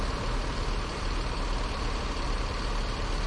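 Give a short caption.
Diesel engine of a Mercedes-Benz coach idling steadily and loudly, a constant low rumble.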